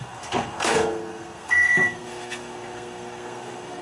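Over-the-range microwave door shut with a sharp knock, then a single keypad beep, and the microwave starts running with a steady hum as it begins a 30-second heating interval.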